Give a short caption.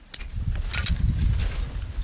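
Gloved hands scraping and clawing dry soil and leaf litter away from the roots of a wild Sageretia shrub being dug out by hand.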